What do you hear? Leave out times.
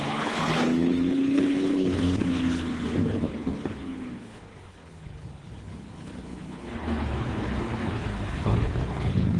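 Porsche 991 GT2 RS twin-turbo flat-six accelerating hard in several passes, its pitch climbing through each gear and dropping sharply at the upshifts.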